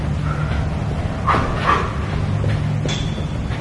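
A person doing fast mountain climbers: scattered taps of feet on the floor, with two short bursts of hard breathing near the middle.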